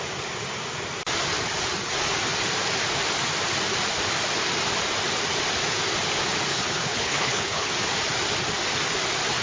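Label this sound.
fountain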